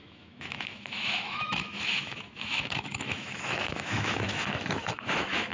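Scissors cutting through a folded newspaper: the paper crackles and rustles, with many sharp snips, starting about half a second in.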